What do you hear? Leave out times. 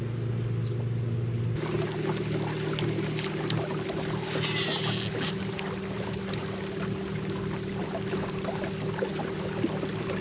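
Electric bow-mounted trolling motor humming.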